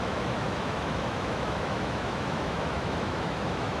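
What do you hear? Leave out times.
Waterfall cascading over boulders: a steady, unbroken rush of falling water.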